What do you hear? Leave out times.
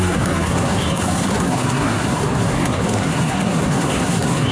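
River water running steadily.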